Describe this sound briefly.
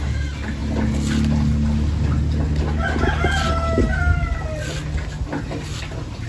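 Chickens.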